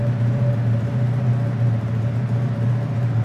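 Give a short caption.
Ducati Diavel 1260S's 1262 cc L-twin engine idling steadily just after being started.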